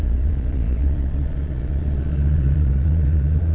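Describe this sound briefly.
A car driving along a narrow road: a steady low engine and road rumble that rises and falls a little.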